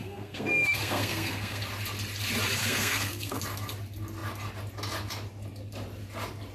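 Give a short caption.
Scattered light metallic clinks and knocks.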